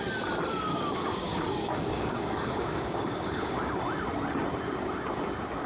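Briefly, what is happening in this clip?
Steam locomotive and its coaches rolling slowly past on the rails, wheels knocking over rail joints.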